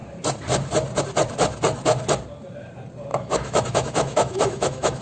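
An aubergine being grated by hand on a stainless steel cone grater: quick scraping strokes, about five a second, in two runs with a short pause between them.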